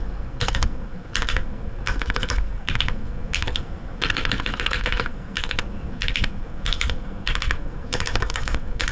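Custom gaff.60 HHKB-layout mechanical keyboard with lubed linear switches (Cherry MX Black housings with 415Keys UHMWPE stems) in a full aluminum plate, under GMK ABS keycaps, typed on in quick bursts of keystrokes. There are about a dozen short bursts with brief gaps between, and a longer run about halfway through.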